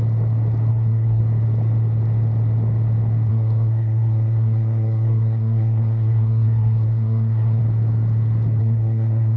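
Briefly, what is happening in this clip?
Single-engine light aircraft's engine and propeller in steady cruise: a constant deep drone with a thin high tone above it, holding level throughout.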